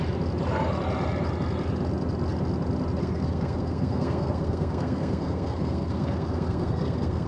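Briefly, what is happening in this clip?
Truck engine idling, a steady low rumble heard from inside the cab.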